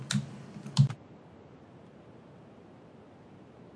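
Computer keyboard keys clicking as a terminal command is typed: two distinct keystrokes in the first second, then only a steady faint hiss.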